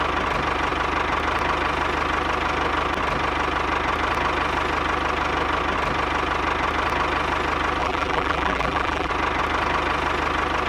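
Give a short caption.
Tractor engine running steadily at an even speed, with no change in pace.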